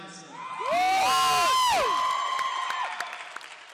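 Audience members close to the microphone screaming and whooping very loudly for a graduate, several voices overlapping for about a second, with one held shout fading out about three seconds in. Crowd cheering and clapping go on underneath.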